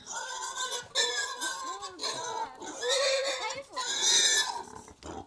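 A pig squealing loudly in a series of about five long, high-pitched cries as it is being caught and held by hand.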